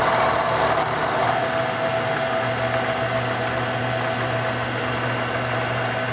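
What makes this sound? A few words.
milling machine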